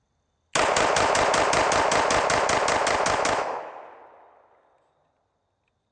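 Walther Creed 9mm pistol firing about sixteen shots in rapid fire, around six a second, emptying a full magazine without a stoppage. The last report echoes and fades over a second or so.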